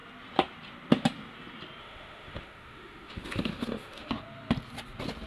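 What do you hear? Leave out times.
Cardboard box being opened by hand: a few sharp clicks and scrapes as a blade slits the packing tape.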